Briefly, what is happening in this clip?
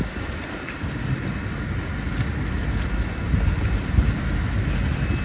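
Wind buffeting the microphone.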